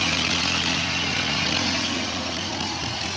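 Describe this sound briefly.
Tractor diesel engine running steadily under load while pulling a rotavator through a wet paddy field.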